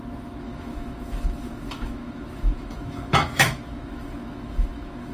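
Kitchen handling sounds: a few light knocks of a serving spoon in a plastic steamer bowl, then about three and a half seconds in a sharp double clack of a cupboard and a plate being taken out.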